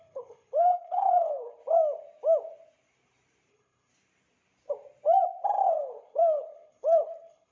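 Spotted dove cooing: two phrases a couple of seconds apart, each a quick pick-up note followed by four coos, the second coo drawn out and falling in pitch.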